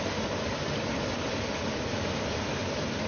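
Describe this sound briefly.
Small waterfall pouring into a pool: a steady, unbroken rush of water.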